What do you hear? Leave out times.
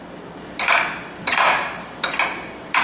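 A metal fork clinking against glass bowls while lifting cookies out of lemon juice and dropping them into powdered sugar. About ten sharp clinks, irregularly spaced, each with a brief glassy ring.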